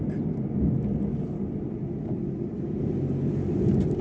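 Car cabin noise while driving: the engine and tyres make a steady low rumble heard from inside the car.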